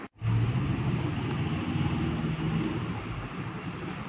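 A steady low hum with hiss in the background, cutting out completely for a split second near the start and then resuming a little louder.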